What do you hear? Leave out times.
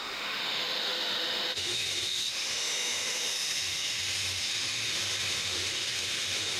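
Harbor Freight angle grinder with a cutting wheel cutting through a steel exhaust clamp.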